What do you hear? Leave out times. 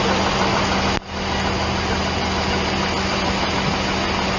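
Hailstorm: first dense, irregular clicks of hailstones striking ground and vehicles.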